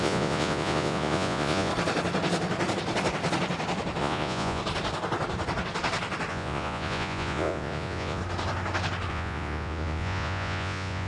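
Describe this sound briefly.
JNR Class C56 steam locomotive C56 160 running past with its 12-series passenger coaches, getting louder as it approaches.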